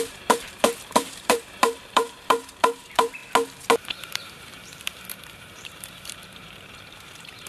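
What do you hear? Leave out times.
Wooden mallet striking a blade into a bamboo stalk.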